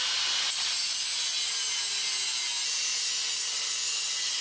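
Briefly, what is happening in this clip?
Angle grinder with a cut-off wheel cutting through steel bed-frame angle iron, running steadily under load. Its whine sags slightly now and then as the wheel bites into the metal.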